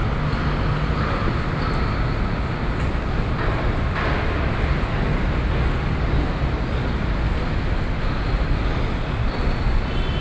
中山區中山里, Taipei City - Walking through the streets
Walking through the streets, Traffic Sound, Walking towards the north direction